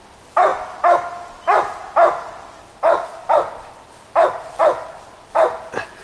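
Squirrel dog tree-barking: about ten short, loud barks, roughly two a second with uneven gaps. The dog is baying at a squirrel it has run up a tree.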